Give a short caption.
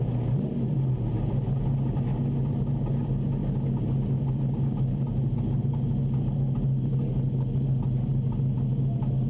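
Race truck's engine heard from inside the cab, running steadily at low revs as the truck rolls slowly.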